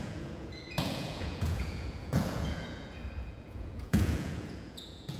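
Jokgu ball being kicked and bouncing on a wooden gym floor during a rally: three sharp hits about a second and a half apart, each echoing in the large hall.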